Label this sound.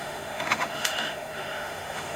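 button clicks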